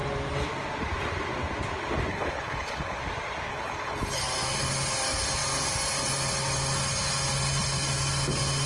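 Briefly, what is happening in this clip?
Rear-loader garbage truck's hydraulic packer running through a compaction cycle: a steady low hum of the engine-driven hydraulics.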